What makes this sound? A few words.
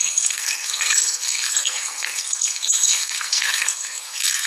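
water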